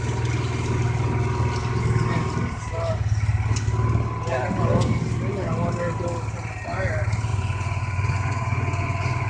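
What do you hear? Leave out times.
A four-wheel-drive vehicle's engine running steadily as it drives over a rough field, likely in four-wheel low, with scattered knocks and rattles from the bumpy ground.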